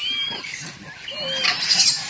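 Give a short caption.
Rhesus macaques feeding on maize cobs: dry corn husks crackling and tearing in sharp bursts, over an overlapping chatter of short rising-and-falling chirping calls.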